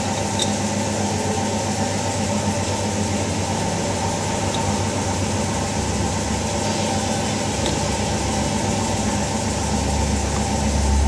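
Steady mechanical hum of a running machine, with a few faint ticks; a low rumble swells near the end.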